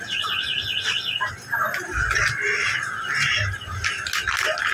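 Small clear plastic parts bag crinkling and rustling as it is handled, loudest about four and a half seconds in, with light clicks and knocks of the phone holder's plastic parts before it. A steady high tone runs underneath.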